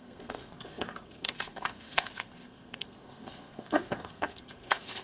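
Sheet of origami paper crackling and rustling as it is folded into quarters and the creases are pressed flat by hand, in two clusters of quick crackles, about one and a half seconds in and again around four seconds in.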